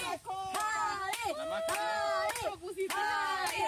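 A group of excited voices calling out, one holding a long note midway, over scattered hand claps.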